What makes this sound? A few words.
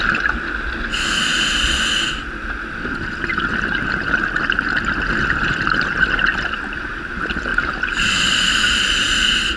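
air bubbles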